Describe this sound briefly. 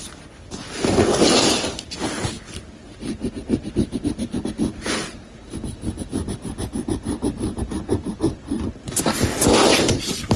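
Pencil scratching across a stack of paper in quick short strokes, faint, with a handful of louder, longer rubbing passes.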